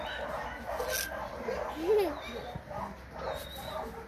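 A dog vocalizing, with its loudest short call about two seconds in, among people's voices.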